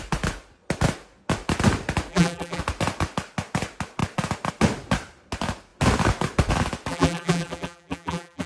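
Firecrackers going off in a rapid run of sharp bangs, many a second, with a couple of brief lulls.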